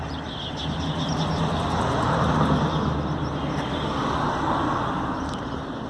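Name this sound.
car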